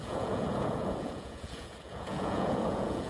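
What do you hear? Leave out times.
The tugboat North Carolina breaking harbor ice: a steady low engine rumble under the crunching and grinding of ice and churned water at the hull.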